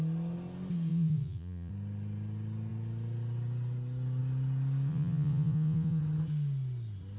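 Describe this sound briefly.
Turbocharged VW Voyage engine heard from inside the cabin, pulling hard under acceleration.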